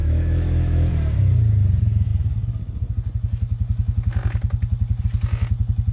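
A low motor-like rumble that settles, about three seconds in, into an even throb of about nine or ten pulses a second, with two short rustles near the middle.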